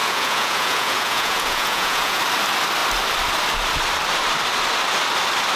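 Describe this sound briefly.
Heavy rain in a downpour, a steady loud hiss, pouring onto a steel shipping container.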